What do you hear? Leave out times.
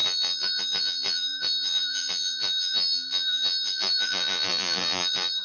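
Temple bell rung rapidly and without a break during the lamp-waving (aarti).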